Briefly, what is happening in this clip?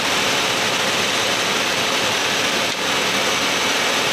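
Steady cockpit noise of an Embraer Legacy 600 jet on short final with flaps at 45: a constant rushing hiss of airflow and engine noise.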